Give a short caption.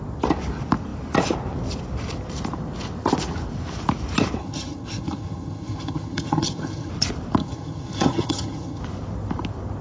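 Tennis balls struck by rackets and bouncing on the court during a rally.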